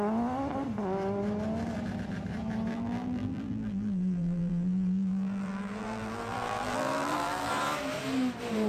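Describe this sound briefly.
Citroën C2 Super 1600 rally car's 1.6-litre naturally aspirated four-cylinder engine being driven hard. It fades in.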